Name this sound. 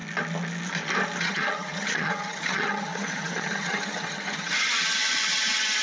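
clicks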